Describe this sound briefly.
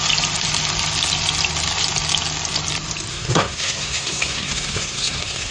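Grated-pumpkin fritters frying in oil in a frying pan: a steady sizzle with fine crackling, and a few sharp clicks of a fork against the pan.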